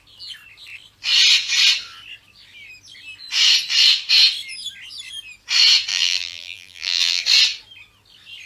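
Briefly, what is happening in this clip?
Racket-tailed treepie calling.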